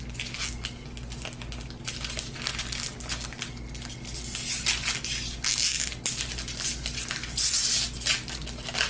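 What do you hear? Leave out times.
The wrapper of a jumbo trading-card pack being torn open and crinkled in the hands.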